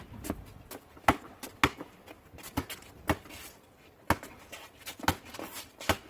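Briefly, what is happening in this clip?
Basketball bouncing on an asphalt driveway as it is dribbled and played: a string of sharp thuds at irregular intervals.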